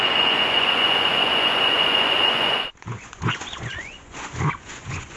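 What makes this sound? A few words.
ground bird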